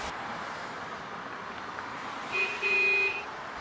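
Low steady street noise, with a car horn sounding in two short toots about two and a half seconds in.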